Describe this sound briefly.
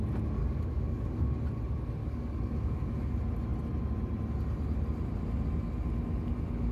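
Tractor-trailer's diesel engine running steadily under way, with road and tyre noise heard inside the cab.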